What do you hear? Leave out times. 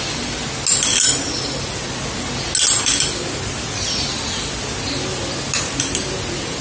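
Steel spoon clinking against glass bowls, about eight light taps, several in quick pairs, as water is spooned into flour to mix a slurry.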